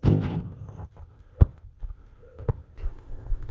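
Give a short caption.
A basketball thudding and knocking as it is shot at a hoop and bounces.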